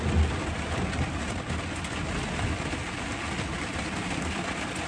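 Steady thunderstorm rain falling on a tent, an even hiss with a low rumble underneath.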